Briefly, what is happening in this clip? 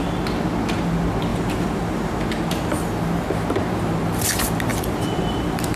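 Steady low room hum with a few faint, scattered clicks.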